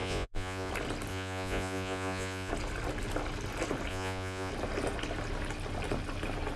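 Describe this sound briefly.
Steady running and splashing water, like a fountain or small waterfall.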